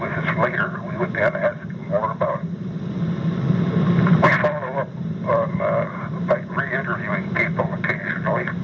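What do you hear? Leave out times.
Two men talking in an old taped interview recording, sounding muffled and dull with little treble.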